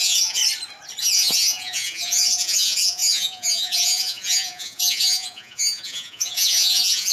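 Many small cage birds chirping busily and continuously in an aviary, with a faint low note coming and going underneath and a single click about one and a half seconds in.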